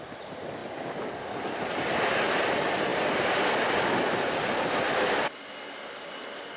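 Long Island Rail Road M7 electric train passing close by, its wheel and air rush building to a loud steady rush. About five and a half seconds in it drops suddenly to a quieter, more distant train sound.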